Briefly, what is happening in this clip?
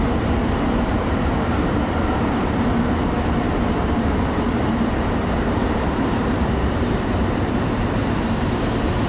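E7 series Shinkansen train pulling out along the platform and gathering speed: a steady, loud rumble of wheels and running gear.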